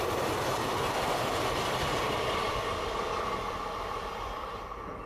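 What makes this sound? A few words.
train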